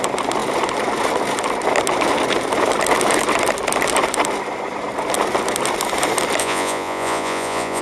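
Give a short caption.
Car driving on a snow-covered road, heard from inside the cabin: steady engine and road noise with a dense, constant crackle and rattle.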